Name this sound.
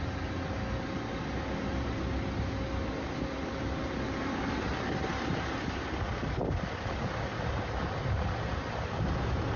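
vehicle engine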